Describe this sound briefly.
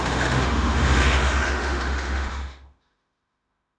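Hill-climb race car passing at speed.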